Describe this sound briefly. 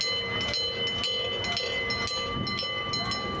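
Gas-powered miniature amusement-park train running, heard from one of its open passenger cars.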